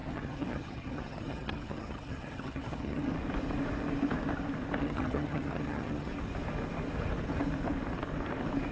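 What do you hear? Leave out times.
Mountain bike rolling fast along a dirt singletrack: a steady rumble of tyres and drivetrain with the bike rattling, and sharp knocks now and then as it goes over bumps.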